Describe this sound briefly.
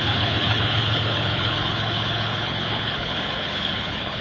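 Diesel locomotives of a freight train passing at close range.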